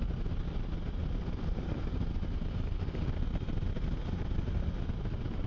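Can-Am Spyder three-wheeled motorcycle cruising at a steady speed: an even, deep rumble of engine mixed with wind and road rush, with no distinct events.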